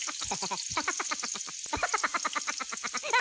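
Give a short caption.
Sliced ginger sizzling in hot oil in a wok: a steady high hiss.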